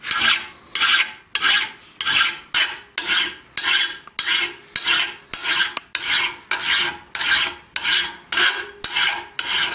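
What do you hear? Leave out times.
Flat hand file rasping back and forth across a metal vise part.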